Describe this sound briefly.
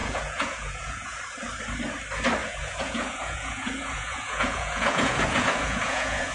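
Komatsu PC78US excavator's diesel engine running under load while its bucket scrapes and scoops broken old asphalt, with chunks of rubble clattering and knocking several times.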